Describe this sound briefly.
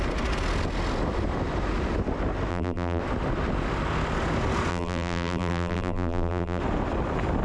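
Steady road and engine noise of a vehicle driving through city traffic.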